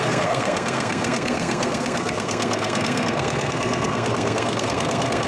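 Two-cylinder Petter PH2 air-cooled diesel of a 1976 Benford dumper running under way, a fast, even knock of firing strokes. It grows slightly fainter as the dumper drives off.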